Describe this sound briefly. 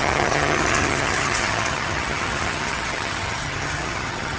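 Steady noise of dense multi-lane road traffic, many cars passing continuously.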